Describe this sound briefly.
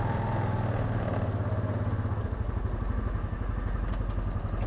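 Quad bike engine running under load.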